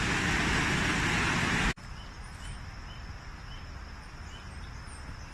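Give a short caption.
Creek water rushing over rocks, a steady hiss.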